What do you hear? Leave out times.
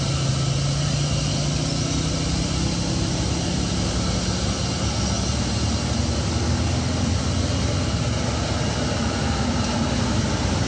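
Truck engines running as heavy trucks work around a steep hairpin bend, with a slowly rising engine note, mixed with the engines of passing cars and motorcycles.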